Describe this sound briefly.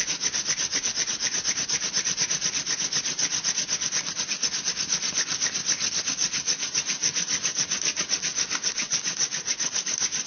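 Hand-drill friction fire.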